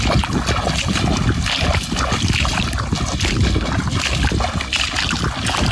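A person running through shallow pond water, feet splashing with each step.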